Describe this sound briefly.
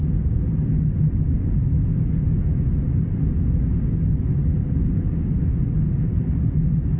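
Steady cabin drone of a jet airliner in flight, engine and airflow noise heard from inside the cabin, a deep, even rumble.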